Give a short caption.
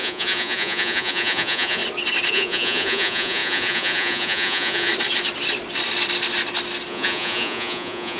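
Lizard Red Gun baitcasting reel being cranked steadily by hand, its gears giving a fast run of fine clicks while braided line rubs onto the spool under tension.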